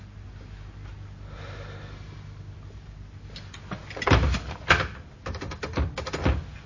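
A run of sharp knocks and clicks, with two louder thuds about four and five seconds in, followed by a quick cluster of smaller clicks.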